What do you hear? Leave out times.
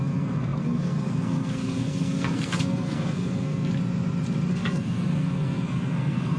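Case excavator's diesel engine running steadily under load, heard from inside the cab, with a hydraulic whine that rises in and drops out several times as the boom and bucket are worked. Now and then there are sharp cracks and crunches as the bucket and thumb tear a tree stump and its roots out of the dirt.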